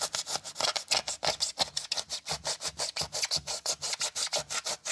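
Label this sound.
filling knife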